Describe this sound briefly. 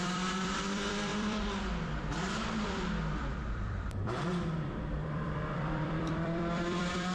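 Toyota AE86's twin-cam four-cylinder through a SACLAM exhaust, heard from inside the cabin in a tunnel. It is being driven hard through the gears, with a high exhaust note that climbs in pitch on each pull and drops at each of several gear changes.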